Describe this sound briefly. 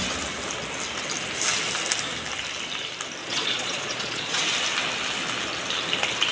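Hot oil sizzling and crackling in a stainless steel wok as leaf-wrapped lentil-paste pieces shallow-fry.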